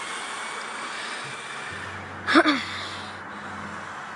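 Steady outdoor noise with the faint whine of the RC buggy's electric motor fading as the car drives off. About two and a half seconds in comes one short, loud breathy vocal sound, like a gasp or snort, close to the microphone.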